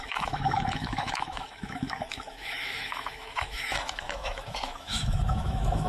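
Underwater sound of scuba regulator exhaust bubbles, gurgling in low rushes with each exhalation, several times over, with scattered sharp clicks.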